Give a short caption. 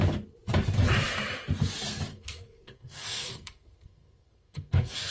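Plastic panels of a model shipping-container display case being handled and pressed together: a series of short hollow knocks and clicks.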